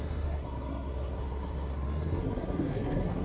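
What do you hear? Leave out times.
Honda NC750's parallel-twin engine running under way, with wind and road noise.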